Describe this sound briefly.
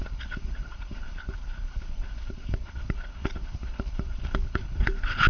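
Horse walking on a leaf-covered dirt trail, its hoofbeats heard from the saddle as a steady run of soft clicks over a low rumble.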